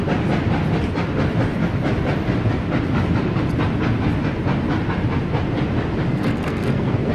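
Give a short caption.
Passenger train carriages rolling past close below, a steady rumble with the wheels clicking over the rails.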